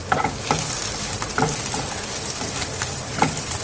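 Bitter gourd strips frying in coconut oil over a low flame, sizzling steadily, while a spatula stirs and scrapes through them in repeated strokes.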